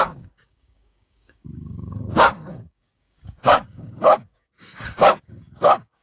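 A dog growling low and then letting out a sharp bark, twice over, followed by a run of about six barks.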